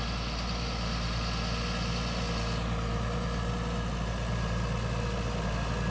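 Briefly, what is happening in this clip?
Claas tractor's diesel engine working under load while ploughing.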